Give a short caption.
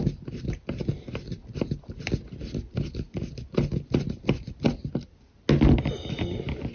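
Screwdriver turning out the base screw of a diecast toy London taxi, with the model handled in the fingers: a long run of small scrapes and clicks, and a few louder knocks.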